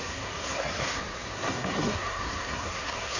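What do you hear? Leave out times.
Wind rumbling on the microphone.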